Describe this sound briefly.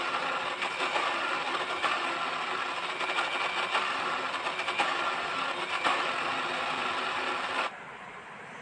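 Electric blender motor running steadily with a whirring hum while it beats thick cake batter.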